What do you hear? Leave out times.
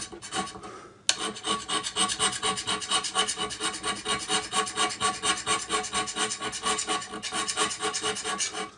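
Steel hand scraper pushed in short, rapid strokes across the top of a cast-iron lathe bed, rasping metal on metal.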